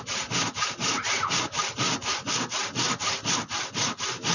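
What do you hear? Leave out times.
Handsaw cutting through a rough wooden plank in quick, even back-and-forth strokes, with a few short pauses.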